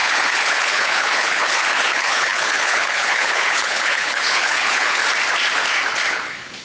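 Audience applauding, dying away about six seconds in, followed by a short thump near the end.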